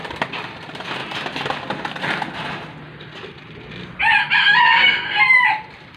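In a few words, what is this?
rooster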